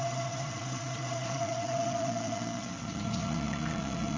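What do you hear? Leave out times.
Tormach 770 CNC mill running.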